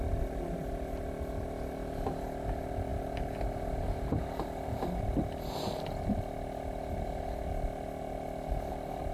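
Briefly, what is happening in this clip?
Fishing boat's engine running steadily: an even drone with a few light knocks.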